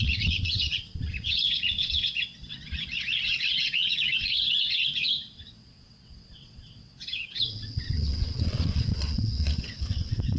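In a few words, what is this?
bulbul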